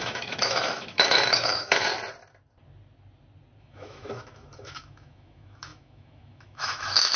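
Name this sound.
marbles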